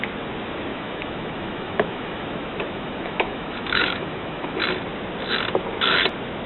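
Socket wrench ratcheting in short rasping spurts while tightening the engine oil drain plug on a GY6-type scooter engine, with light metallic ticks and a sharper knock near the end.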